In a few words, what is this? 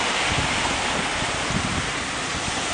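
rain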